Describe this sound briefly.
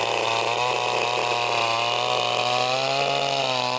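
Stihl two-stroke petrol chainsaw cutting through ice.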